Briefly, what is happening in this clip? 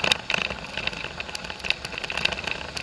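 Polaris four-wheeler's engine running as it drives over a rough dirt trail, uneven in loudness, with many short knocks.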